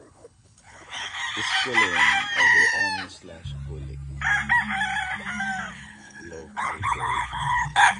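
Gamefowl roosters crowing three times in a row, each crow a couple of seconds long and falling in pitch at its end. A low steady hum runs underneath from about three and a half seconds in.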